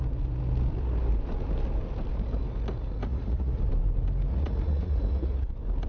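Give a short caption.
Car engine and tyre noise heard from inside the cabin while driving on wet pavement.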